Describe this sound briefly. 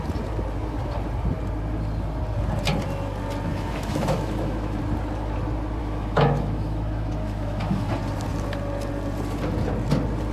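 Compact tractor engine running steadily as the front-end loader works, with scattered knocks and clunks.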